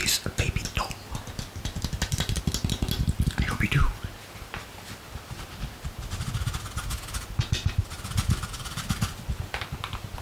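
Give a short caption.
Close-miked ASMR sounds: a steady stream of crisp clicks, taps and crackles mixed with mouth sounds, heavier and denser in several stretches.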